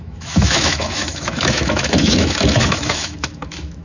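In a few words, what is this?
plastic packaging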